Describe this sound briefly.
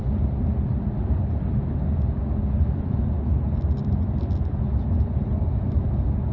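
Steady cabin drone of a V/Line Speedlink coach cruising at highway speed, heard from inside: engine hum and tyre noise, with a few faint clicks or rattles.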